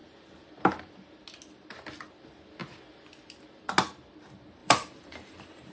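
Hand-held crank can opener clicking against a metal can as it is clamped on and turned: sharp clicks about a half, three and a half and four and a half seconds in, with fainter ticks between.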